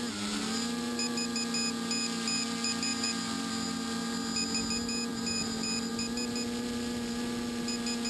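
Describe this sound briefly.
Multicopter's electric motors and propellers whining steadily, heard from the camera mounted on the craft.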